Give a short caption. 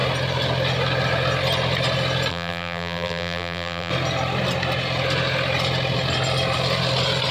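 New Holland 4WD tractor's diesel engine running steadily under load while pulling a Shaktimaan rotavator through the soil, with the churning of the rotavator.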